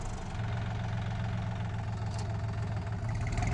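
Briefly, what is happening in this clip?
Tractor diesel engine working under load as it drives a rotary tiller through field stubble, its loudness swelling and dipping as the tractor moves.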